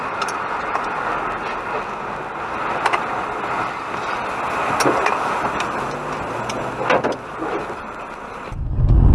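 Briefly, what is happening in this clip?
Vehicle and road noise from dash-cam footage, steady.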